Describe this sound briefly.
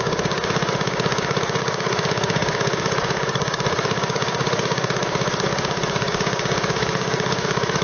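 Small tour boat's engine running steadily while the boat is under way.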